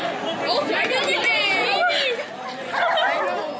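Excited chatter from a small group, voices overlapping, with laughter and a high, wavering voice about a second in.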